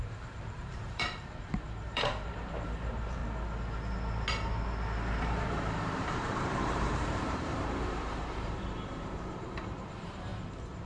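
Metal utensils and dishes clinking: about five separate, sharp clinks in the first half, then a swell of steady noise in the middle, all over a constant low hum.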